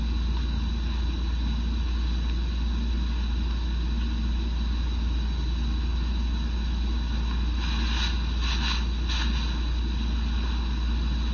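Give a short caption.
Steady low hum with a faint high whine and hiss, the noise of an old recording being played back.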